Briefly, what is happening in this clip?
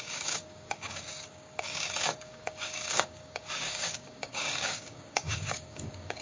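A steel knife blade shaving thin curls off a wooden stick.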